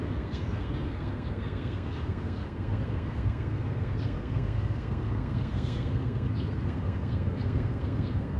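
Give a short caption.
Steady low rumble of distant road traffic, with faint short high ticks scattered through it.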